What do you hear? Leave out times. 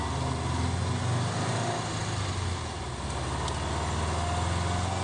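2011 Subaru WRX's turbocharged flat-four engine running as the car drives at moderate speed.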